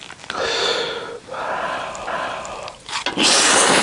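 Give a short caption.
A person slurping Buldak carbonara instant fire noodles: a softer start.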